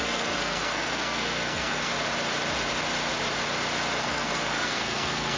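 Toro Multi Force tool carrier's engine running steadily while its power broom attachment spins, sweeping compacted icy snow off concrete; a loud, even hiss from the broom sits over the engine's low hum.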